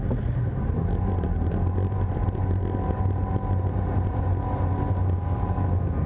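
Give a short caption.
ATV engine running steadily while riding a dirt trail.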